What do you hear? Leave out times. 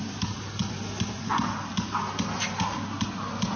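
PAPIMI ion-induction therapy device pulsing.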